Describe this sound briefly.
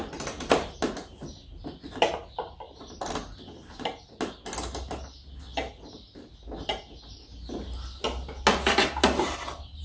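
Scattered metal clicks and knocks of a hand tool working a fastener loose behind a cowl panel.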